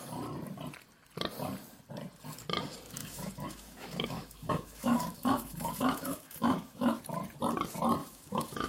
Via 1° Maggio, Bernate VA, Italia - Un maiale nero con i suoi sei maialini in atto di allattamento